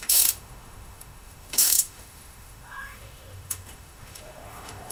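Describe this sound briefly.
Socket ratchet wrench tightening a bolt on the coilover strut's mount at the steering knuckle.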